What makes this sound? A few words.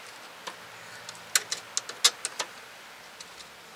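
metal hardware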